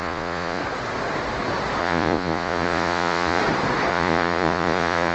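Strong tornado wind with driving rain: a loud, steady rush of wind and rain that grows a little louder about halfway through.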